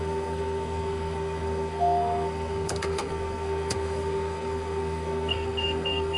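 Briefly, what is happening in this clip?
Steady electrical hum and whine of a Cessna Citation M2's cockpit systems powered up with the engines not yet running.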